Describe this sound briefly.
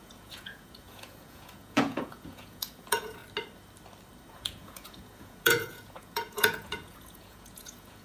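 Close-up chewing and crunching of crispy fish-sauce fried chicken, with scattered sharp crackles as the crisp pieces are torn and bitten.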